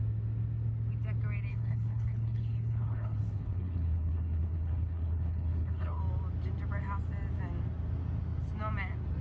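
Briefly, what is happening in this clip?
Car engine and road noise heard from inside the cabin.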